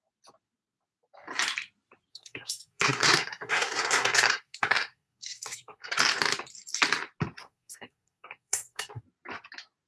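Small plastic LEGO pieces clicking and rattling as hands sift through and handle loose bricks. The sound comes as scattered single clicks and several longer rattling bursts, the loudest from about two and a half to four and a half seconds in and again about five and a half to six and a half seconds in.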